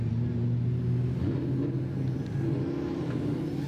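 Car engines running at a steady idle, with a brief rise and fall in pitch near the end.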